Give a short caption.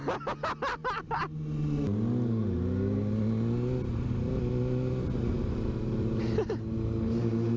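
Kawasaki Ninja ZX-6R inline-four motorcycle engine running at steady cruising revs.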